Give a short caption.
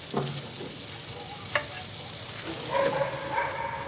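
Bacon-wrapped doves sizzling quietly on a hot grill grate, with several sharp clicks as steel tongs knock against the grate and a glass baking dish.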